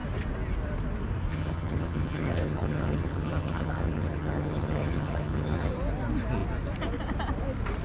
대한민국 서울특별시 서초구 잠원동 122 - Banpo Hangang Park, People taking walk
Banpo Hangang Park, People taking walk
반포한강공원, 사람들 산책하는 소리